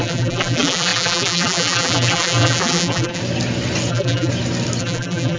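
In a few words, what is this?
plastic wrapper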